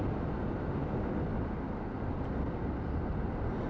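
Steady wind rush and engine drone on a helmet-mounted microphone while riding a 125 cc motorbike on the road, even throughout with no distinct events.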